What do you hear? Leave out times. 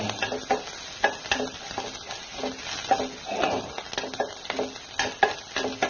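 Chopped ginger, garlic and green chilli sizzling in hot oil in a stainless steel pan on high heat, stirred with a spatula that clicks and scrapes against the metal. The steady hiss of frying runs under frequent spatula strokes.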